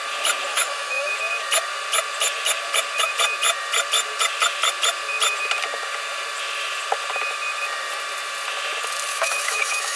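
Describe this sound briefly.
Cordless drill running and boring through a paper template into a board, with one short pause.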